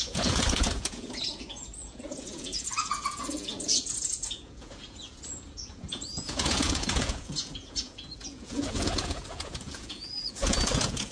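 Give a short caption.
Domestic pigeons flapping their wings in a loft: four short loud bursts of wing flaps, with occasional high bird calls in between.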